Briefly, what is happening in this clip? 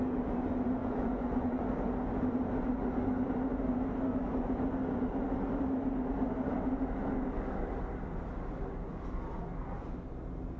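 Running sound of a JR West 205 series electric train, heard aboard motor car MoHa 205-103 with MT64 traction motors: wheels on rail with a steady motor hum.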